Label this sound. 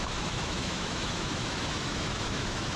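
waterfall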